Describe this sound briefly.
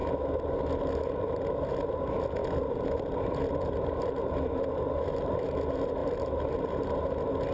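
Steady wind rush and tyre noise from a road bike rolling along asphalt, picked up by a handlebar-mounted GoPro camera.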